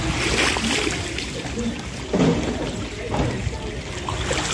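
Shallow seawater splashing and lapping as a catch on a line is dragged through it toward the shore, with voices in the background.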